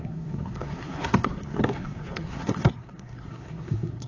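A few sharp knocks and rattles, the loudest about one and a half seconds in, as a striped bass is landed with fish grippers alongside a plastic fishing kayak; a low steady hum runs underneath. The knocking stops about three seconds in.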